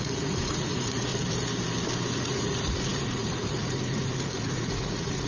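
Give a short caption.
A New York strip steak and a pork chop sizzling steadily on the hot infrared grate of a Philips Smoke-less Indoor Grill, with scattered small crackles of spitting fat and a steady low hum underneath.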